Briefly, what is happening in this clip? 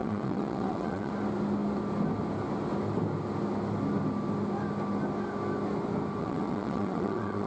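Running noise inside a moving Tobu Skytree Line electric commuter train: a steady rumble of wheels on the rails with a constant low hum.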